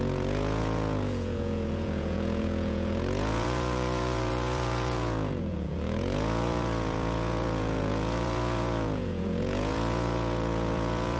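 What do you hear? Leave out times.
Side-by-side UTV engine running hard.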